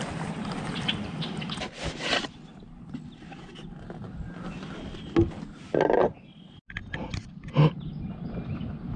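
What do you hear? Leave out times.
Kayak being paddled through calm lake water: paddle blades dipping.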